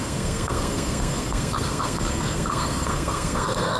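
A pen writing on paper: a run of faint, short strokes as figures and symbols are written out, with a small tap just under a second in.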